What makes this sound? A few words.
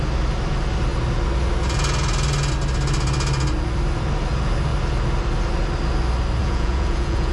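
boat engine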